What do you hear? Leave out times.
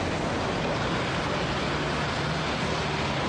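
City street traffic.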